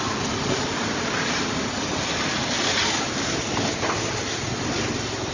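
Pressure washer jet spraying a motor scooter and the wet concrete around it: a steady hissing spray.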